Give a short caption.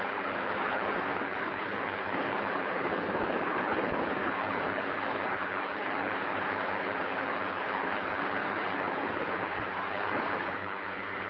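FPV drone's motors and propellers running, a steady loud rushing noise mixed with wind.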